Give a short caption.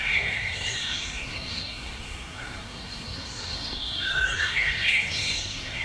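Woodland songbirds singing: many overlapping chirps and short sweeping notes from several birds, in busier spells.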